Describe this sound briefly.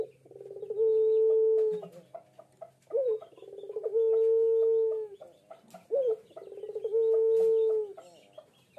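Male ringneck dove (puter pelung) giving its bow-coo, the call of a courting or nesting male.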